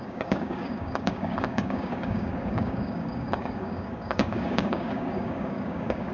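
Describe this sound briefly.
Fireworks display: aerial shells bursting one after another, a steady low din broken by many sharp bangs and crackles at irregular intervals.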